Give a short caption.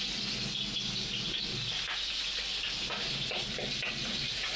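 Fish pieces shallow-frying in hot oil in a kadhai, a steady sizzle. A flat metal spatula scrapes and clicks against the pan now and then, with several sharp clicks.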